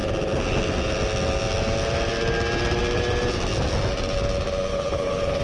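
Yamaha F1ZR's two-stroke engine running steadily under way at road speed, its note holding with a slight sag about three and a half seconds in, over a heavy rumble of wind and road noise.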